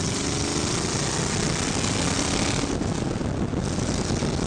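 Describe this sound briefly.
A car engine running and revving.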